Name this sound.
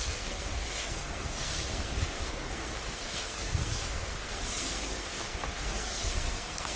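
winnowing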